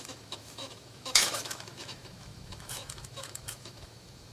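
Wrench clinking and clanking against a bicycle pedal spindle and crank arm as a corrosion-seized pedal is strained loose, with one louder metallic clank about one and a half seconds in.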